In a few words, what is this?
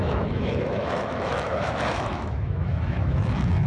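jet engine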